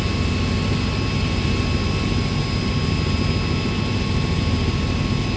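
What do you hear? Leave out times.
Light helicopter in flight, heard from inside the cabin: a loud, steady drone of engine and rotor, with thin, steady high-pitched whines above it.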